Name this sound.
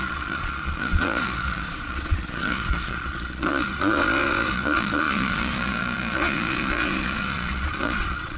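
dirt bike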